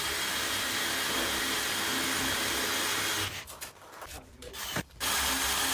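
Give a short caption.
Cordless drill running against a PVC door frame in two long runs.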